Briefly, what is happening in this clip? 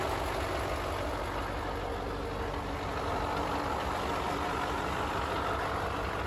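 Scania T143's 14-litre V8 diesel idling steadily, its level swelling and easing a little.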